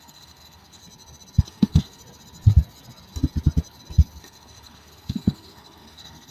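About a dozen short, dull taps of a computer keyboard and mouse clicks in uneven little groups, the loudest a pair just under a second apart near the middle, over faint steady hiss.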